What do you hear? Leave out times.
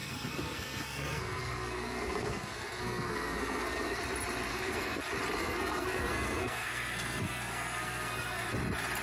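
Kubota tractor's diesel engine running steadily under load as it pulls a disc plough through the soil.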